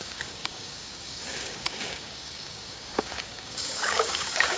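Lumps of charcoal knocking against each other as they are set on a small fire, a few sharp clicks over the steady rush of a stream. About three and a half seconds in, a steady high insect drone starts, with several short rising and falling calls.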